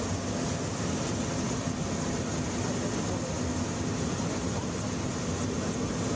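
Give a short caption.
Helicopter in flight heard from inside the cockpit: a loud, steady mix of engine and rotor noise, an even hiss over a constant low hum, with no change in pace.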